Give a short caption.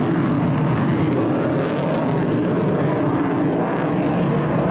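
Lockheed Martin F-35A Lightning II fighter jet pulling a hard turn overhead. Its single Pratt & Whitney F135 engine gives loud, steady jet noise that does not let up.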